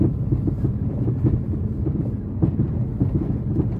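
A car driving, heard from inside the cabin: a steady low rumble of engine and tyres.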